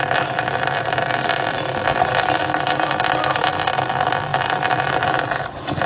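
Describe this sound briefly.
Tap water pouring steadily into a stainless steel sink and splashing on a plastic cutting board as a conure bathes in the stream.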